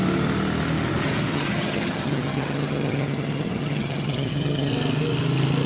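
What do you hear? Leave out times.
Small motorcycle carrying two riders pulling away and riding off, its engine note rising and falling.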